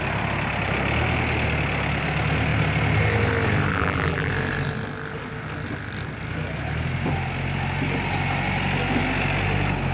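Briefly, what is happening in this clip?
Yanmar EF514 tractor's diesel engine running under load while pushing soil with its front blade.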